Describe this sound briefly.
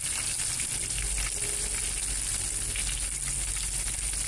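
A salted fish frying in shallow oil in a nonstick pan: a steady sizzle dotted with fine crackles of spitting oil.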